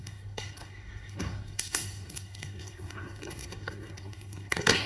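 Cellophane shrink wrap on a small card deck crinkling and crackling as fingers pick at it to tear it open, in scattered small crackles, louder about two seconds in and again near the end.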